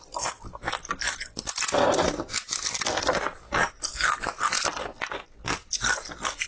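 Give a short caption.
Close-miked crunching and chewing of ice and pomegranate seeds: a dense run of sharp cracks, with no pause.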